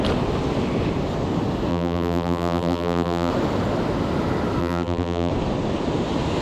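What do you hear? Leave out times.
Ocean surf washing in steadily, with wind buffeting the microphone.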